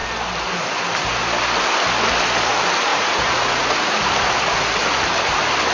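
Shallow, boulder-strewn mountain river rushing over rocks: a steady rushing that swells up over the first second and then holds even.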